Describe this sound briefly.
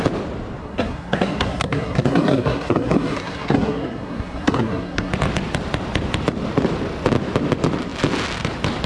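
Continuous barrage of firecrackers and rocket fireworks: loud, rapid, overlapping bangs and crackling that never lets up.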